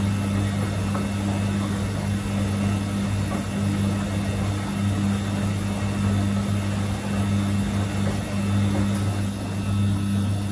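Samsung and Gorenje front-loading washing machines running their wash cycles side by side, drums tumbling bulky loads through water and suds. There is a steady low hum under a sloshing wash noise.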